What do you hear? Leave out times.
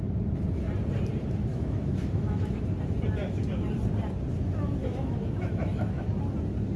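Steady low drone of an airliner cabin in flight.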